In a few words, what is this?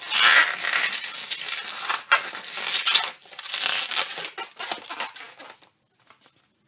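balloon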